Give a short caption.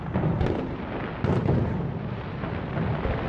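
Aerial firework shells bursting in a fireworks show.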